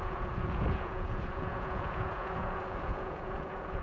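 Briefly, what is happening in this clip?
Electric bike motor whining, its pitch rising as the bike speeds up, with wind buffeting the microphone.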